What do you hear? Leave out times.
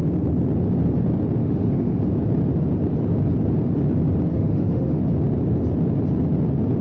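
Steady low rumble of an airliner's engines and airflow heard inside the passenger cabin, with a few faint clicks scattered through it.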